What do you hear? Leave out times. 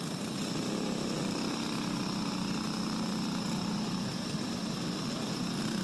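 Several racing go-kart engines running steadily together, a rough mechanical drone.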